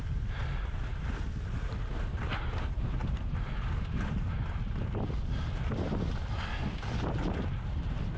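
Wind buffeting the microphone of a moving skier, a steady loud low rumble, with skis hissing and scraping over snow in uneven swells.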